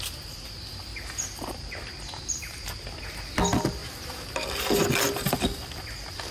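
A baby macaque handling and eating a piece of ripe fruit on concrete: scattered small clicks and rubbing, a sharp thump about three and a half seconds in, then a louder spell of handling a second later. A steady high insect whine runs underneath.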